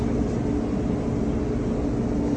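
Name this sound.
machinery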